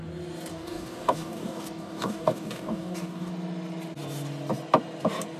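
Hands working inside a small pine box, pressing its self-adhesive lining down: a scattering of light, sharp taps and knocks with some rubbing between them. A steady low hum runs underneath.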